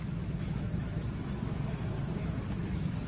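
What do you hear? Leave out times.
Steady low rumble of outdoor background noise with no distinct calls or knocks.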